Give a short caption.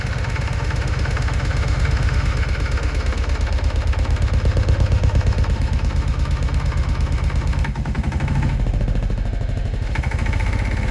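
Stationary diesel engine running steadily, its firing heard as a rapid, even knocking rhythm.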